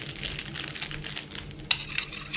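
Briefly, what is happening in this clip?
Vegetables stir-frying in a frying pan.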